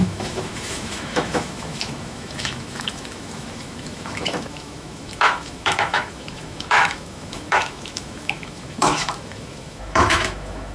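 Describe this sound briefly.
Kitchen knife cutting garlic on a wooden cutting board.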